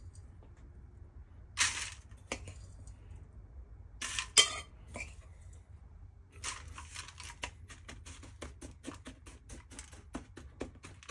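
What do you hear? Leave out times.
Metal spoon pressing graham cracker crumbs into a disposable aluminium foil pie pan. A few loud crinkles of the foil come first.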